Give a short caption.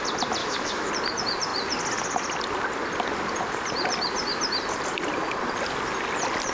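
Steady rushing of a small river's current, with a small songbird singing several short phrases of quickly repeated high notes over it.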